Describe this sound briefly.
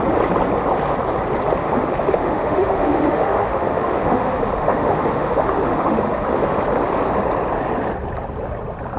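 Water rushing and churning out of a river sluice gate.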